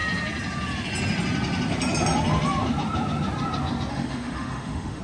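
Big Thunder Mountain Railroad mine-train roller coaster running along its track and past, growing louder to a peak about two and a half seconds in and then fading, with riders' voices shouting over it.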